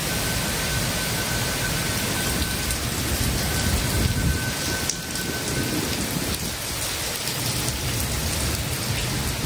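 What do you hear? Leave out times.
Heavy rain pouring steadily in a thunderstorm.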